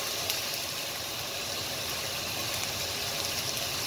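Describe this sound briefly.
Bacon, onion and peppers frying in a stainless steel sauté pan, making a steady sizzle as dry parboiled rice is poured in for arroz moro.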